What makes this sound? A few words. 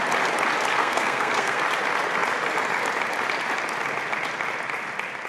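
applause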